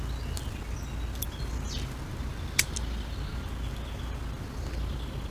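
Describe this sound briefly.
Outdoor ambience with faint, scattered bird chirps over a steady low hum.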